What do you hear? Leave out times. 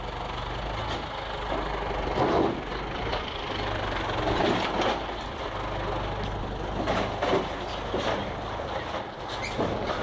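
Tractor diesel engine idling steadily.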